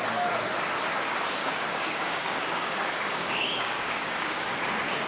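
Crowd of guests applauding steadily after a keyboard performance ends.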